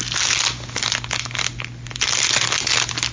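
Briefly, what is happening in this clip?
Crinkling of a squishy toy's plastic package as it is handled, in several bursts, over a steady low hum.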